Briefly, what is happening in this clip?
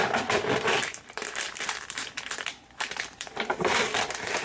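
Thin plastic packets from a Maruchan instant yakisoba crinkling in irregular bursts as they are handled, torn and shaken out into the plastic noodle tray.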